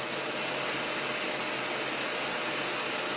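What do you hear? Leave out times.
Housmile handheld UV-C vacuum cleaner switched on.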